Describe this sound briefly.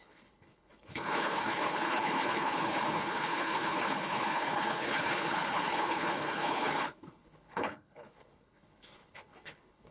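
Handheld gas blowtorch lit with a sharp click.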